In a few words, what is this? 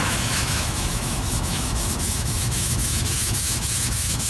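steel wool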